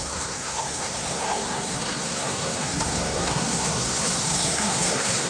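Breaded potato rolls deep-frying in hot oil: a faint, steady sizzle with fine crackles.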